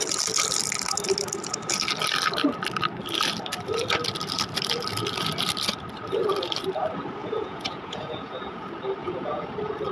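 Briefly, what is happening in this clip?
Plastic and foil sweet wrappers crinkling and crackling as they are handled and unwrapped close to the microphone.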